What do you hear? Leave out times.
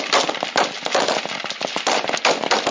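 Many rifles firing along a rifle-range firing line during a rapid-fire string: overlapping shots in a dense, irregular stream, with no pause.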